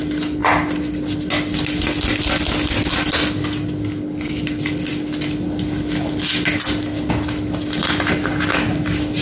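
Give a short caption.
Scattered light clicks and knocks from handling a hand mixer and a plastic mixing bowl, over a faint steady hum.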